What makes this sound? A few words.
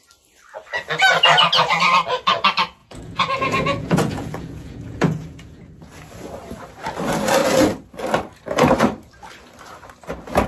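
poultry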